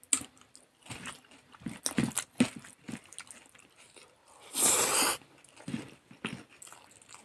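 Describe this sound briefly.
A person eating close to the microphone: quiet chewing broken by scattered short crunches and clicks, as the hand mixes rice on the plate and brings it to the mouth.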